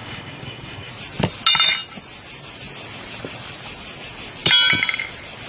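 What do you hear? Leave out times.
Steady high-pitched chorus of insects, with occasional sharp clinks and knocks.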